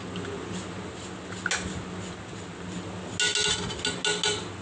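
Steel spoon stirring noodles in an aluminium pot of water, knocking against the pot: one light clink about two seconds in, then a quick run of sharp, ringing clinks near the end, over a faint steady hum.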